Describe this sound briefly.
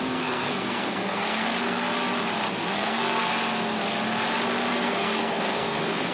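Several demolition derby car engines revving hard, their pitch repeatedly rising and falling as the cars push and ram one another, over a loud continuous din.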